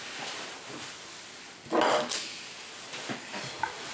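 A glass jar being picked up from the table: one sharp clink about halfway through, a lighter click just after, and a few faint knocks near the end.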